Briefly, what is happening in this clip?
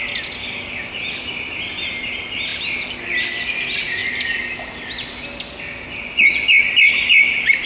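A flock of American robins calling.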